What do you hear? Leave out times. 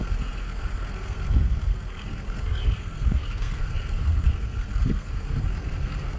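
A truck running as it is driven: a steady engine drone over an uneven low rumble of road and wind noise.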